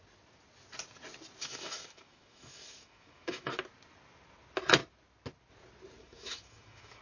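Scattered light taps, knocks and rustles of craft supplies being handled on a tabletop: yarn, scissors and a cardboard template moved and set down. The sharpest is a knock about four and a half seconds in.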